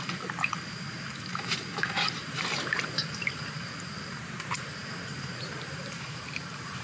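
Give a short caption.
Small wet clicks and squelches of fingers working the cut flesh of a raw stingray, over a steady high-pitched insect trill.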